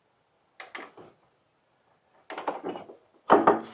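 Short knocks and rubbing from suspension parts being handled by hand in a car's front wheel well: a few brief knocks about a second in, then a louder cluster of knocks near the end.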